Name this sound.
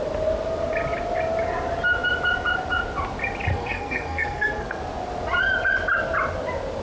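eagle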